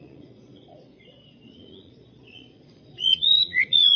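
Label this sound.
magpie-robin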